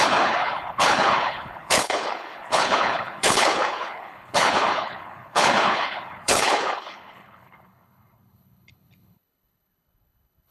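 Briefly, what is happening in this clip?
FN 509 9mm semi-automatic pistol firing a string of ten single shots, each a sharp report with a long echoing tail.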